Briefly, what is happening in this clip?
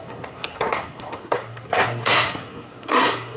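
Plastic housing of a Lorenzetti Acqua Ultra electric shower being pushed together by hand: a run of light clicks and taps.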